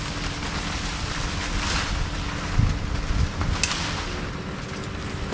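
Steady rushing wind noise on the microphone over the low, steady hum of the stick-boom crane's engine running during a pick, with a few short sharp crackles.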